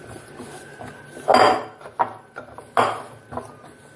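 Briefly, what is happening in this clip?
Whole-wheat dough being kneaded by hand in a glass bowl: a few irregular knocks and clinks of the glass bowl as the dough is pushed and turned.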